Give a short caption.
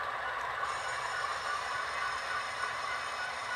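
Model diesel locomotives pulling a freight train slowly, their sound-decoder engine sound running with wheel clatter and rattle as the train is brought to a stop.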